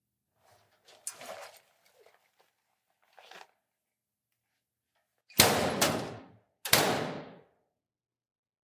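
A metal locker being handled, with small clicks and rattles, then three loud sharp bangs with short ringing tails. The first two bangs come close together and the third about a second later.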